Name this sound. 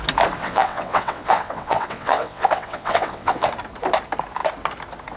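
horse hooves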